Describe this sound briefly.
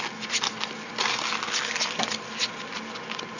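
A stack of 2009 Topps Unique baseball cards flipped through quickly by hand: a rapid, uneven run of soft flicks and slides of card against card.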